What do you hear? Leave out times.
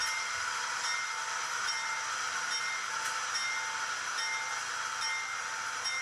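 Sound-decoder recording of a GE diesel-electric locomotive engine, played through the small onboard speaker of an ESU LokSound-equipped HO scale model, running steadily.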